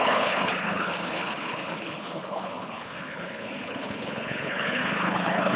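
Golf cart running as it drives across grass, fading to its quietest about halfway through and then growing louder again near the end.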